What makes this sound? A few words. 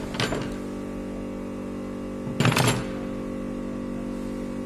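hand tools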